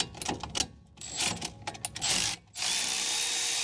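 A few metal clicks and knocks as a wrench is fitted to a brake caliper slide-pin bolt. About two and a half seconds in, a cordless power tool starts and runs steadily, spinning the slide-pin bolt loose.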